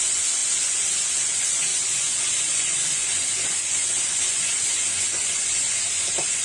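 Pieces of young carp frying in hot oil in a pan, sizzling with a steady hiss.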